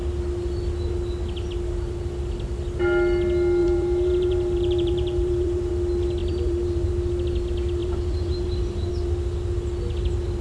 Abkhazia, Novii Afon - The bells near the house
We traveled go for a vacation Abkhazia. They took a part of a cozy home. Next to us was a monastery. His sounds are always please us.
Recored with a Zoom H2.
Гудаутский район - Гәдоуҭа араион, 14 May 2014